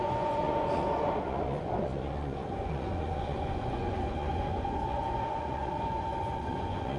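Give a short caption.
Kawasaki C151 metro train running at speed, heard from inside the car: a steady rumble of wheels on the track, with two steady high tones from the running gear that keep fading out and returning.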